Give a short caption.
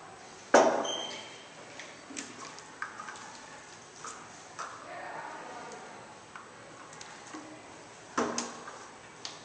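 Plastic and glass bottles, caps and paper cups handled on a tabletop while juice and vinegar are poured into the cups.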